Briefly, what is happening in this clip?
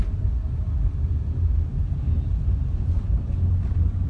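Steady low rumble of a car driving, engine and road noise heard from inside the cabin.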